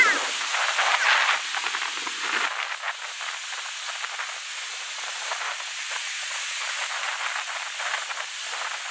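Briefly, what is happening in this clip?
Ocean surf washing up a sandy beach: a steady hiss of breaking waves and foam.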